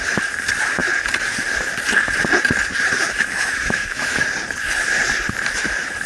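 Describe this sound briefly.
Cross-country skis gliding over groomed snow, a steady scraping hiss, with irregular crunching knocks from ski poles planting in the snow.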